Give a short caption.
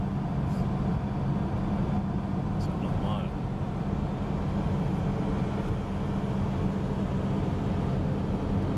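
Ford Capri's engine and road noise heard from inside the cabin while driving, a steady low drone.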